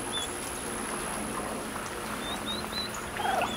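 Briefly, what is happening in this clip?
Wild turkey poults peeping faintly, short high notes in little runs of two or three, with a couple of softer, lower calls from the flock.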